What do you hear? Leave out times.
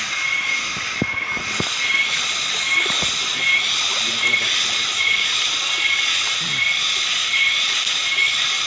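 Steady rushing of a small mountain waterfall and stream.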